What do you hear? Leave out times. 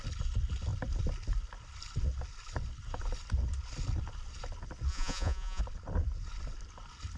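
Seawater sloshing and splashing close to the microphone as the camera is waded out through shallow water, heard as an uneven low rumble that swells and falls.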